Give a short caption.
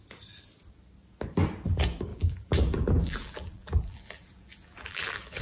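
Slime-handling sounds: separate crackly clicks and rustles as plastic toy containers are handled and squeezed.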